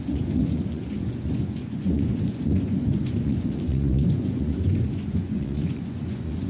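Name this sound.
thunder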